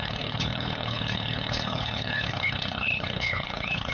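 Small engine idling steadily, with a few short high chirps over it.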